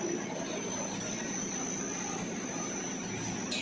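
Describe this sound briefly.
Steady running noise of pet food production line machinery, with a thin high whine on top.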